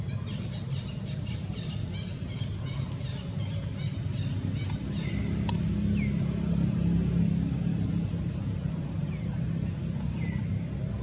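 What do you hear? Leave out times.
Outdoor background sound.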